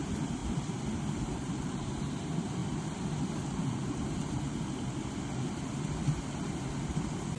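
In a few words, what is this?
river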